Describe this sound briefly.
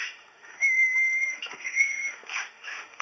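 Puppies whining.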